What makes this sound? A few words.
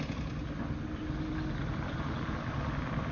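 vehicle engines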